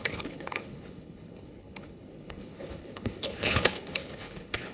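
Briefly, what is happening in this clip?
Cellophane-wrapped sticker packs and a plastic compartment tray being handled.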